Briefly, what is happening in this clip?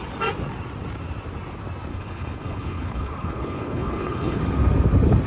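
Wind and road rumble from riding a two-wheeler through city traffic.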